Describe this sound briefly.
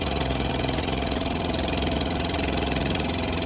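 Boat engine running steadily at an even speed, with a low hum that holds its pitch and a rush of wind and water over it.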